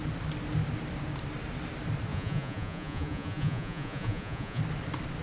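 Typing on a computer keyboard: irregular keystrokes, some sharper than others, over a steady low hum.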